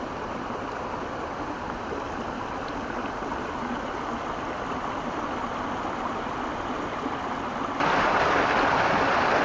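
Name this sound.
stream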